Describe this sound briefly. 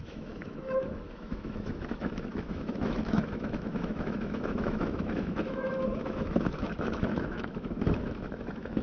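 Mountain bike riding over rough, rocky ground.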